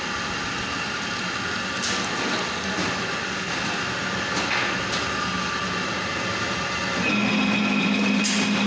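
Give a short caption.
Steady mechanical drone of a PVC wire-coating line running, with a few light knocks.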